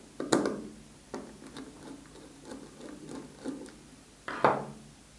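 Small plastic electrical parts, a DIN-rail miniature circuit breaker and wiring components, being handled on a tabletop: a few sharp clicks and knocks with softer taps between, the loudest near the end.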